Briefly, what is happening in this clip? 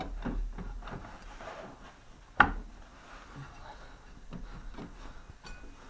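Scattered clicks, knocks and rubbing of hand tools and metal parts being handled at a snowmobile's belt clutch.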